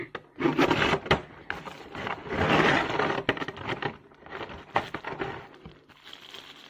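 A clear hard-plastic packaging box being handled and opened: sharp plastic clicks and knocks, and scraping against the table. Near the end, plastic wrapping rustles as a wrapped part is pulled out.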